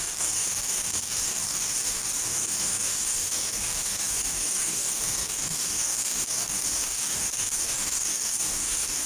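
Water spraying steadily into a bathtub, a continuous hiss, with a few faint clicks a little past the middle.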